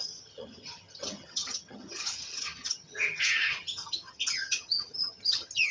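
A small bird chirping faintly, with a quick run of falling chirps in the second half. Under it are soft clicks of someone eating by hand.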